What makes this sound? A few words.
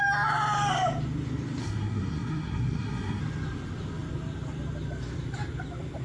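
rooster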